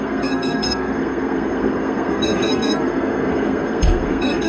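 RF meter alarm beeping in quick sets of three short high beeps, one set about every two seconds, as the meter signals the pulsed 2.4 GHz RF it is picking up. One dull thump about four seconds in.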